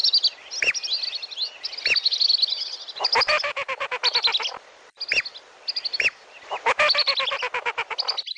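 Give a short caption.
Lure recording of whistling ducks (lesser and wandering whistling ducks) calling as a flock: high whistles and rapid chattering runs of notes.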